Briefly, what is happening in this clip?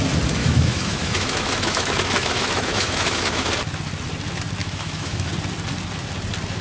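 Heavy tropical rain hissing on a sailboat, with thunder overhead.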